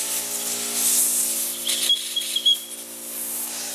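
Air blow gun hissing steadily as it blows out an engine case, over a steady low hum, with a few short high squeaks about two seconds in.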